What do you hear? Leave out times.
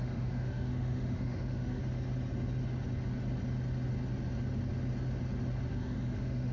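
A combine harvester's engine and unloading auger running at a steady drone with a strong low hum, heard from inside the cab while it unloads grain.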